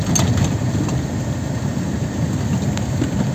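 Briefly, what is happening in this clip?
Steady low rumble of a car's engine and tyres heard inside the moving cabin, with a handful of short sharp clicks.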